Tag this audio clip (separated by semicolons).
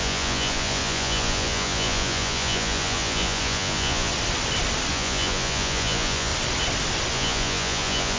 ambient; drone; electric; electricity; experimental; pad